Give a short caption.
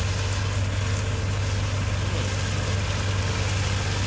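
Combine harvester running steadily under load as it cuts wheat, with a loud, even engine drone and a strong low hum.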